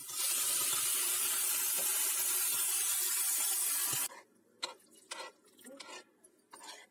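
Grated carrots sizzling in hot ghee in a kadhai while being stirred: a loud, even hiss that cuts off suddenly a little over three and a half seconds in. After that, only a few light taps of the ladle in the pan of milk and carrots.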